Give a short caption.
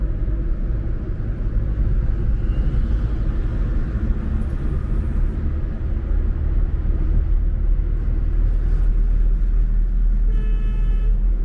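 Car driving in city traffic, heard from inside the cabin: a steady low rumble of engine and road noise.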